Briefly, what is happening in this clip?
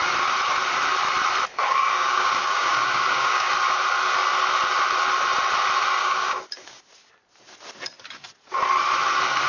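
Small bench milling machine running, an end mill taking facing cuts on a small metal bearing-cap casting held in a vise.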